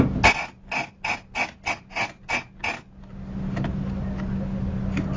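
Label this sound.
clockwork mechanism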